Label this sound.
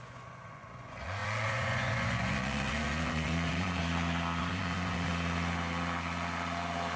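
paramotor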